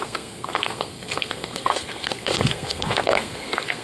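Footsteps climbing onto a composite deck: a few quiet scuffs, then a cluster of sharp knocks from about two seconds in, the loudest a little before the end.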